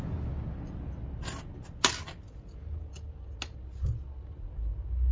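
A handful of small, sharp clicks and taps from a precision screwdriver and the parts of an opened Nokia 2.4 smartphone as it is put back together. The clicks are scattered, and the loudest comes a little past one and a half seconds in.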